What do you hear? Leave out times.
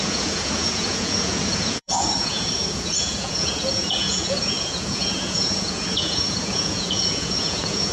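Rainforest ambience.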